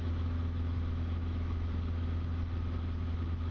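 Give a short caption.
Cessna 150D's four-cylinder Continental O-200 engine and propeller running at takeoff power, heard from inside the cabin as a loud, steady drone through the takeoff roll and climb-out.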